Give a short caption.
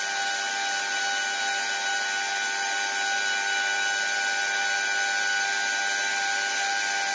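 Chinese air-cooled 2.2 kW, 24000 rpm spindle running at high speed with a steady whine as its cutter mills grooves in a pine board. Under it runs a steady rush of air from a hose nozzle held at the cut.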